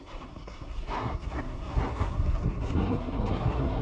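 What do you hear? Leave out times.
Silverback Stride SX 29 hardtail mountain bike rattling and clattering over a rough trail.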